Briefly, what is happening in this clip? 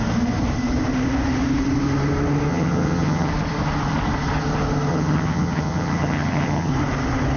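Onboard sound of a Daytona DMAX kart's engine racing among a pack of other karts.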